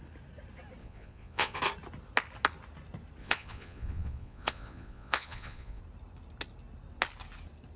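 About nine sharp hand claps at uneven intervals, meant to set off a hanging ghost decoration that does not respond. There is a brief low rumble about three and a half seconds in.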